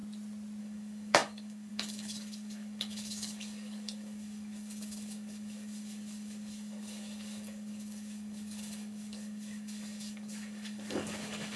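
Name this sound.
hair dryer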